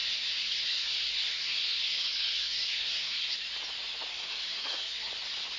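The steady, dense high-pitched chatter of a large red-billed quelea breeding colony, blurred into a continuous hiss, with a few faint separate calls or rustles in the second half.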